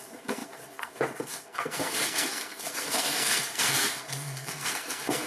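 Cardboard shoebox being opened, with a few light knocks of the lid and box, then the tissue paper inside crinkling and rustling as hands pull it open.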